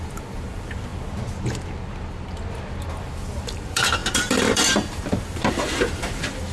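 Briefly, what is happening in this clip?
Kitchen clatter of metal bowls and utensils while batter ingredients are handled: a run of sharp clanks and knocks.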